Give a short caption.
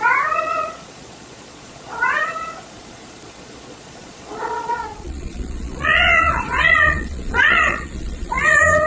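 Golden British Shorthair cat meowing over and over.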